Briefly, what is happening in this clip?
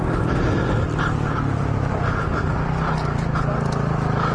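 Off-road vehicle engine idling steadily.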